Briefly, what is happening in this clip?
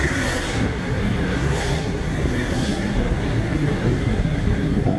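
Kawasaki Ninja 250R's parallel-twin engine running steadily at cruising speed, mixed with wind rush and the hiss of tyres on a wet road.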